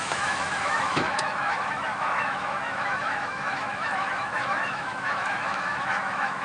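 A large flock of geese, around 300 birds, honking continuously in flight: a dense, unbroken chorus of many overlapping calls.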